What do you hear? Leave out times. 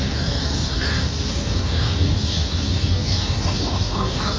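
Birds calling from roadside trees: scattered short calls and a few quick runs of notes, over a steady low hum of city traffic and a high hiss.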